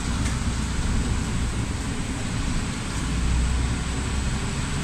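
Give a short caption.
Cabin noise of a Solaris city bus driving in heavy rain: engine running and tyres hissing on the wet road, with rain on the bus.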